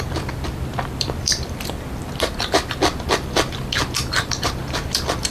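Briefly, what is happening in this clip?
Close-miked eating sounds of someone chewing pickled ginger: many short, irregular wet mouth clicks and small crunches.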